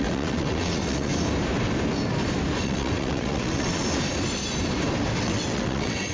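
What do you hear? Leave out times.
Freight cars of a manifest train (covered hoppers and tank cars) rolling past: a steady, loud rumble of steel wheels on the rails.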